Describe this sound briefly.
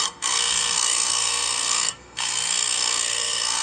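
Chainsaw chain grinder's abrasive wheel grinding the steel cutter tooth of a chainsaw chain, a loud, steady, high-pitched grinding whine.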